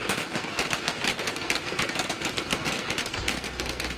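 Aerial fireworks going off in a dense, rapid volley: many sharp bangs and crackles a second, with no pause.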